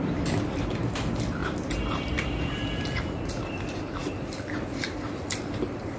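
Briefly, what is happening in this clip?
Close-up eating sounds: chewing with small wet mouth clicks, and the soft squish of fingers mixing rice and chicken curry on a plate, over a steady low hum.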